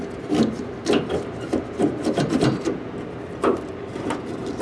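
Hands rummaging through and pulling a wire out of an engine-bay wiring harness: irregular rubbing and scraping strokes, about a dozen in all.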